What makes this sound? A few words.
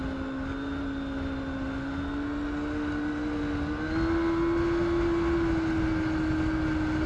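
snowmobile engine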